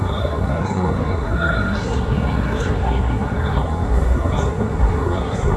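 Outdoor ambience: short, high bird chirps repeating about once a second over a steady low rumble.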